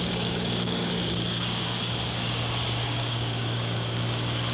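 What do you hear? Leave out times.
Light aircraft's piston engine and propeller droning steadily in flight, heard from inside the cabin.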